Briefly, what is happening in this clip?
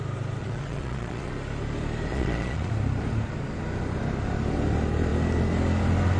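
Motorcycle engine running under way, heard from the rider's seat.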